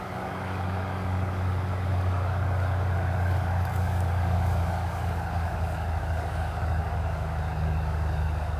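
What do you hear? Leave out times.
Single-engine Cessna propeller plane's piston engine throttled back on landing approach.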